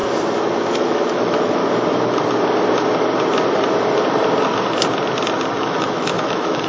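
Steady tyre and engine noise of a car driving on the road, heard from inside the cabin. From about halfway through, light irregular rattling clicks sound over it.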